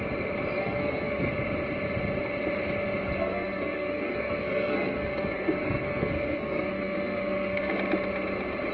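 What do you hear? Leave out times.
Water rushing and splashing along the hull of a J/111 sailboat under way, over a steady droning hum, with a few light knocks.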